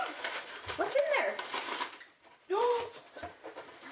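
A young child's short, high-pitched wordless exclamations, one about a second in and another near three seconds, over rustling and handling of a cardboard box and its paper-wrapped contents.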